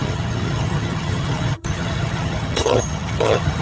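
Spatula knocking against a wok twice, about three seconds in, while stirring a simmering mango sauce. A steady low hum sits underneath.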